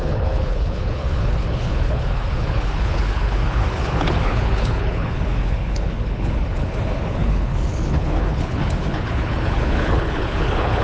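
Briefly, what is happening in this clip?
Street traffic, cars and a bus passing, under a steady low wind rumble on the microphone, with scattered light clicks and knocks.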